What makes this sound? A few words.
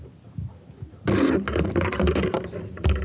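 handling noise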